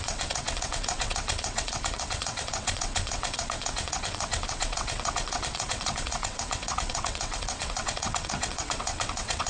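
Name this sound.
clicking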